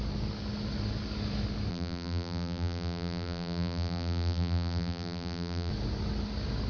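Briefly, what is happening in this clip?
Fishing boat's engine running steadily under way, heard from aboard, a constant low hum with wind and water noise rushing over it.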